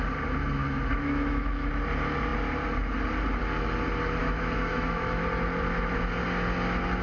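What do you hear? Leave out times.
Spec Racer Ford Gen 2's four-cylinder engine, heard onboard, running hard at racing speed.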